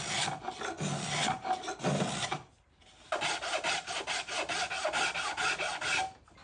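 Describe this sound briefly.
A hand file rasping back and forth across the curved end-grain edge of a maple and cherry cutting board. It goes in runs of quick, repeated strokes with short pauses between them.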